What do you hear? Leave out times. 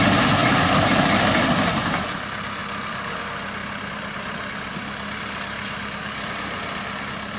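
Kubota tractor engine running while it pulls an old pull-type combine harvesting rice, the combine's threshing machinery clattering and rattling.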